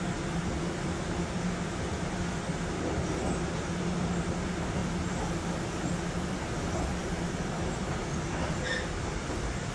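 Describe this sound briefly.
Running noise heard inside the passenger car of a Korail 3000-series electric train on Seoul Subway Line 3 at speed: a steady rumble of wheels and running gear with a hum underneath.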